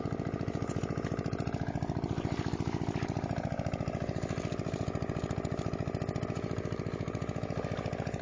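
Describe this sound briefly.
A small engine running steadily at an even speed, with a slight wavering in its tone now and then.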